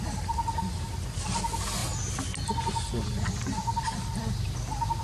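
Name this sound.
animal call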